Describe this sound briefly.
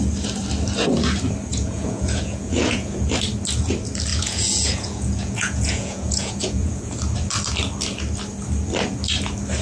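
Two people biting and chewing fried chicken wings, with irregular wet mouth clicks and smacks, over a faint steady hum.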